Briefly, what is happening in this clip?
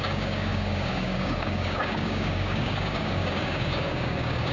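Diesel engines of a Caterpillar 313C tracked excavator working and a Sonalika tractor idling, a steady low hum with a few faint knocks.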